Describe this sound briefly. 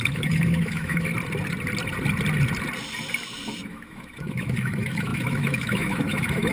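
Scuba exhaust bubbles rushing and bubbling underwater as a diver breathes out through the regulator, in long stretches broken by a few short quieter gaps.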